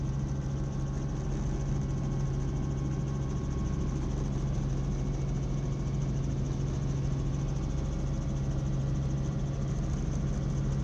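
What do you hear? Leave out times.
Robinson R44 Clipper II helicopter in cruise flight, heard from inside the cabin: its six-cylinder piston engine and rotors make a loud, steady drone with a strong low hum and airflow noise over the canopy, unchanging throughout.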